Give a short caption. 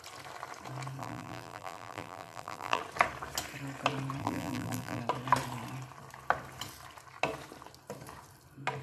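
A wooden spoon stirring chunks of pork and taro in a stainless steel pot, with scattered knocks of the spoon against the pot over a low sizzle of the meat frying.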